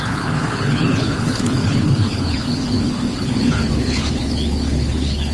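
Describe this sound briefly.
Countryside ambience: scattered short bird chirps and a steady high insect trill over a low outdoor rumble.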